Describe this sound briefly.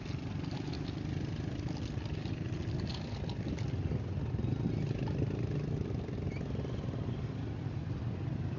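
Street ambience dominated by a vehicle engine idling with a steady low hum.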